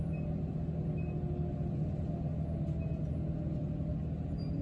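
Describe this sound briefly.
Articulated city bus under way, heard from inside: a continuous low rumble.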